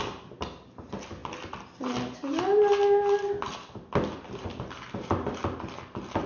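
A spoon clinking and scraping against a ceramic bowl while stirring a pepper-paste sauce, starting with a sharp knock. In the middle comes a short hummed vocal sound that rises and then holds.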